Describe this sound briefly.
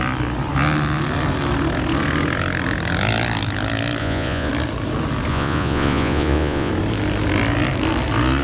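Several enduro dirt bike engines revving hard and unevenly as the bikes climb a steep, loose dirt hill, their pitch rising and falling over and over.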